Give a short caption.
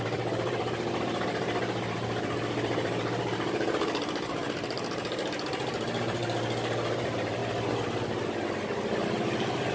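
Boat engines running steadily as boats pass close through the sluice gate, over the rush of water.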